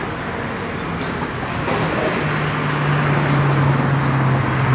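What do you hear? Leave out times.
A Ferrari sports car's engine driving past and away.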